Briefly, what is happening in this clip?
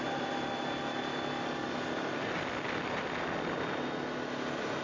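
ATV engine running steadily under way.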